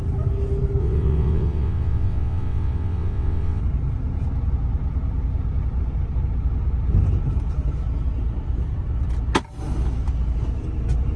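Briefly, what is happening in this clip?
Semi truck's diesel engine running with a steady low rumble inside the cab as the truck rolls slowly through a yard.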